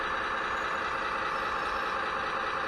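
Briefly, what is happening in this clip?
RC model construction machines running: a steady mechanical whirring.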